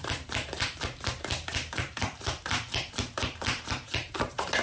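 Tarot cards being shuffled: a steady, rapid run of crisp card clicks, about seven a second.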